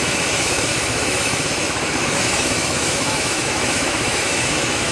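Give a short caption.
AgustaWestland AW139 medevac helicopter sitting on the ground with its twin turboshaft engines running and rotors turning: a steady turbine whine and rotor noise that holds level throughout. The engines are kept running during a hot load.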